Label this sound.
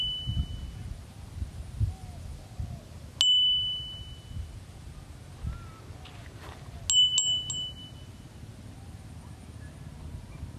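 bell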